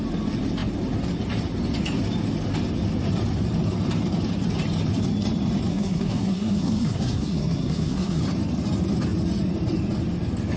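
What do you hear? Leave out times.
Kiddie-ride train running around its circular steel track: a steady, even rumble with no breaks.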